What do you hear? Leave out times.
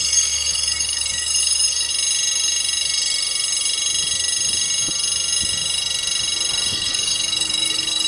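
BB 67400 diesel locomotive running slowly at the head of a heavy freight train.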